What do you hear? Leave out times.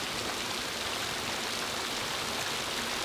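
Artificial rain: water pouring from holes in overhead bamboo tubes and pattering down in a steady rain-like shower.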